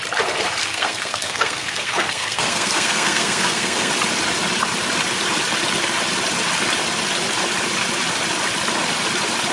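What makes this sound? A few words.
water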